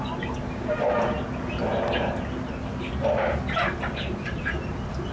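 A few short animal calls, the loudest about a second in and others over the next three seconds, over a steady low background hum.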